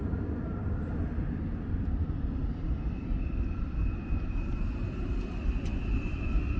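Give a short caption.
An airplane passing overhead.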